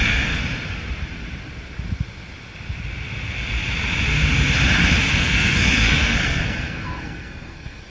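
Wind rushing over the camera microphone of a paraglider in flight, a rushing hiss over a buffeting low rumble that swells in the middle and dies down near the end.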